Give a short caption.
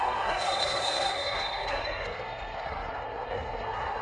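Handball game in a sports hall: shouting voices over a ball bouncing on the court floor.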